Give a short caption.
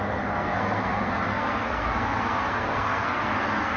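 Steady low background hum under an even wash of noise, with no sudden sounds.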